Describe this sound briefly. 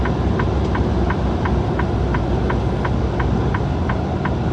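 Semi truck's diesel engine and road noise heard from inside the cab while cruising on the highway: a steady drone with no change.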